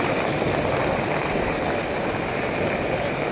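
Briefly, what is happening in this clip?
Steady rush of wind over a bicycle helmet camera's microphone while riding, mixed with road traffic noise.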